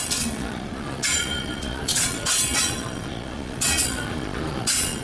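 Teppanyaki chef's metal utensils striking the steel griddle: a series of about seven sharp, ringing metallic clangs, irregularly spaced, over a steady restaurant din.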